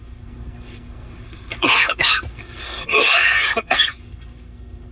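A man coughs in short, rough bursts, the longest and loudest about three seconds in, over a steady low hum.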